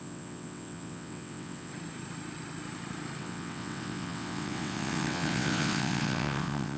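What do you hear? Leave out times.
Road traffic: a steady low motor-vehicle engine drone.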